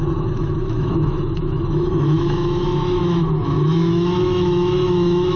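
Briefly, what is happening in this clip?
Engine of a front-wheel-drive hornet-class dirt track car racing, heard from inside its cabin.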